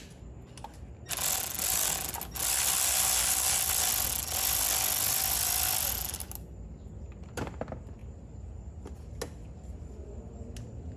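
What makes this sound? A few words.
electric ratchet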